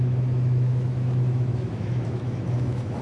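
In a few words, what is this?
machinery hum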